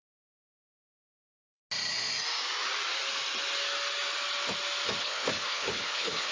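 Silence for about two seconds, then an angle grinder with a cutoff wheel starts up at full speed, running with a steady whine and a loud hiss as it cuts through a steel bolt on a CV axle. About halfway through, regular knocks come in at about two or three a second.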